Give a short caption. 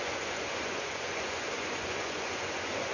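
Steady rush of a muddy forest river.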